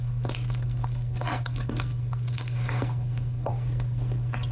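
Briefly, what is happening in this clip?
Bubble gum chewed with the mouth open close to the microphone.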